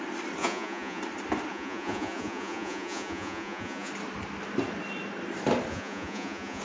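Cardboard box and packaging being handled: a few sharp knocks and taps of cardboard, the loudest about five and a half seconds in, over a steady background hum.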